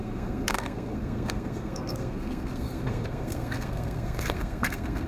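Inside a Seoul Metro Line 4 subway car: a steady low rumble from the train, with several sharp clicks and taps of small plastic items being handled, the loudest about a second in and near the end.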